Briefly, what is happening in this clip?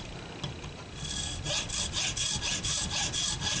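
Flat metal file rasping across a guitar nut blank clamped in a vise, in three bouts of quick back-and-forth strokes.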